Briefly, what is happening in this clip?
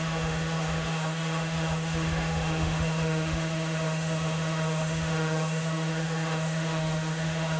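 Craftsman 20V cordless random-orbit palm sander running continuously with its sanding pad against a wooden cutting board: a loud, steady motor hum of unchanging pitch.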